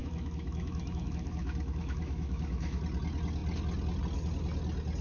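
Cutaway box truck's engine idling with a steady, low exhaust drone, its catalytic converters cut out of the exhaust so that it runs open and unmuffled.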